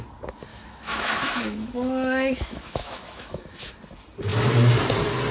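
Camera being handled and repositioned: rubbing and knocks on the microphone, growing louder near the end. A short held voice sound about one and a half seconds in.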